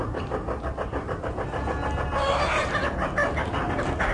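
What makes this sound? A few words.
fowl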